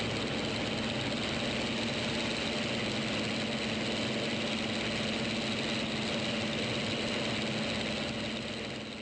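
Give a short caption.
Piston engine and propeller of a single-engine aircraft in flight, heard from inside the cockpit: a steady drone with a constant low hum.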